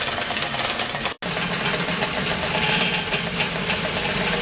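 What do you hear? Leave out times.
A pack of vintage two-stroke scooters, Vespas among them, running and moving off together, many small engines at once.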